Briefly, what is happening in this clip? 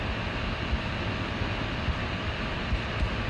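Steady fan-like room hum with a few faint, scattered clicks from a computer mouse and keyboard as a spreadsheet is being worked.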